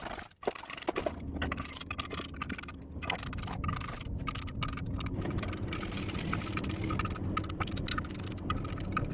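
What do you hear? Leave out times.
Quick runs of small metal clicks and rattles from a hand wrench running in the clutch pressure plate bolts on a 2006 Subaru Impreza, snugging each one down in turn before torquing.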